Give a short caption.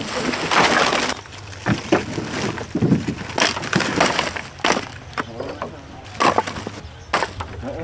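Split firewood being unloaded from a pickup's bed and dropped onto a pile on the ground: irregular wooden knocks and clatters, some single and some in quick runs.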